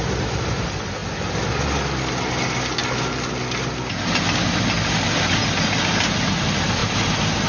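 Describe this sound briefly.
Tractor engine running steadily while powering a tractor-mounted snow blower that is throwing snow.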